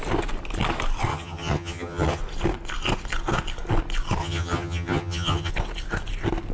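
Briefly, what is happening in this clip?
Ice being bitten and chewed close to a microphone: a dense, continuous run of sharp cracks and crunches as thin discs of ice break between the teeth.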